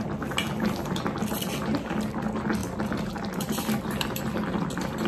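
Chicken hotpot broth boiling steadily in a tabletop hotpot, with a few faint clicks through the bubbling.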